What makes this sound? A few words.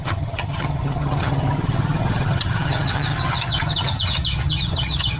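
engine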